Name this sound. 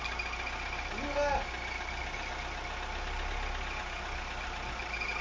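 car engine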